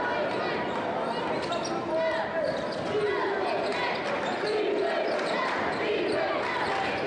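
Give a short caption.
Gymnasium crowd din during a high school basketball game: many voices talking and calling out at once, echoing in the hall, with a basketball being dribbled on the hardwood floor.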